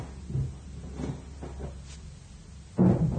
Recorded during inhouse construction work with H2N, no editing.